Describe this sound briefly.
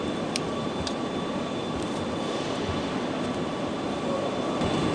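Steady machinery hum and hiss of a car assembly hall.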